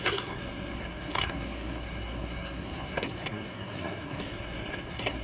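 Water trickling and dripping as jars of sprouting seeds are rinsed and drained, with a few sharp clicks, the loudest just after the start.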